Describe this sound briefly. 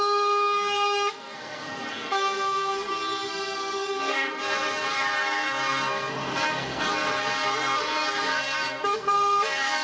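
Truck air horns blowing as a convoy of semi-trucks passes, several pitches at once.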